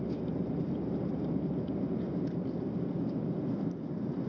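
Steady airliner cabin noise in flight, the engines and rushing air heard as a dense low noise, with a few faint clicks.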